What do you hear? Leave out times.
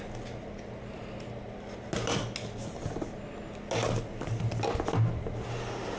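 Cardboard trading-card hobby box being handled: a few short knocks and rubs as it is turned over, its seal slit and its lid lifted off.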